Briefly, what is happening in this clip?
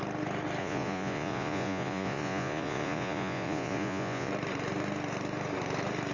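Cobra MX460 SPC petrol rotary lawn mower running steadily while cutting grass in mulching mode, its engine note holding an even pitch.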